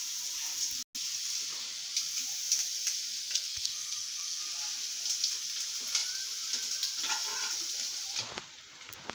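Semolina-coconut vadas shallow-frying in ghee in a pan: a steady sizzle with scattered light clicks of a metal utensil against the pan. The sizzle drops to much quieter about eight seconds in.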